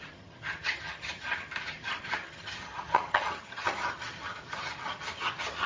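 Scissors snipping through thin card, cutting a strip from the sheet in a steady run of short cuts that starts just under a second in.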